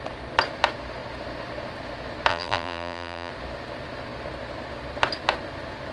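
Small plastic push button on a UTECH DVX-600 camcorder being pressed three times, each press a quick double click of press and release about a quarter second apart, stepping the camera through its modes. A steady low hiss runs underneath.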